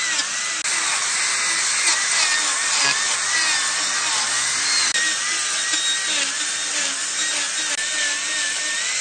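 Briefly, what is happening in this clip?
Angle grinder with an abrasive disc grinding a segmented wooden vase blank as it spins on a wood lathe: a high motor whine that wavers and dips in pitch as the disc bears on the wood, over a steady hiss of abrasion.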